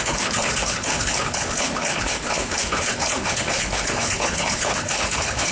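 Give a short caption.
Rapid, steady ticking of a running clock, evenly spaced clicks that continue without a break.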